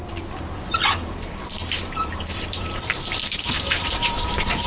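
Water dripping from an old tap: irregular drops that grow louder and more frequent from about a second in, over a low steady hum.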